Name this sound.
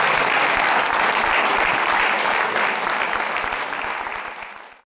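audience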